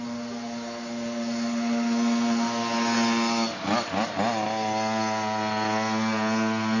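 An engine drones at a steady pitch, with its pitch wavering down and back up for about a second around three and a half seconds in.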